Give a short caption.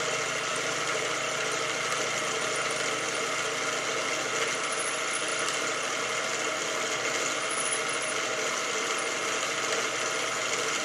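Small four-speed mill head running steadily with a twist drill turning in its chuck, drilling a pin hole through a steam-engine piston valve.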